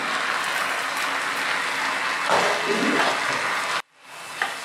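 Chopped red amaranth greens and vegetables sizzling in a nonstick pan just uncovered, cooking in the water the greens have released, with a click of the spatula about halfway through. The sound cuts out abruptly after about four seconds, then comes back quieter with a few light spatula clicks as stirring starts.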